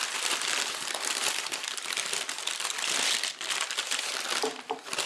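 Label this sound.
packing paper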